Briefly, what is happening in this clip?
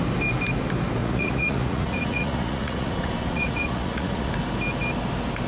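LG system air conditioner outdoor unit running with a steady low hum.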